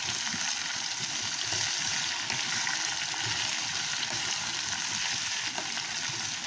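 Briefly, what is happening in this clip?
Raw mango pieces sizzling steadily in hot oil in a steel kadai while being stirred with a spatula, with a few faint scrapes against the pan.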